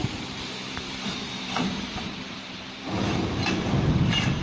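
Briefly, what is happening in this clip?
Square tube bending machine running with a steady motor hum, with clicks and metal knocks as the bent steel tube is handled at the machine.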